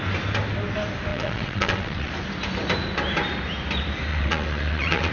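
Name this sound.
parakeet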